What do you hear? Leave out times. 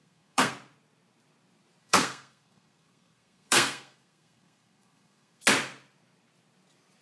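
A shoe's solid heel.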